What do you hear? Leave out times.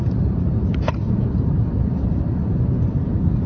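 Steady low drone of an airliner cabin in cruise.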